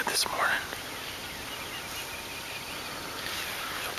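A man whispering faintly over a low steady hiss, with a few clicks at the very start.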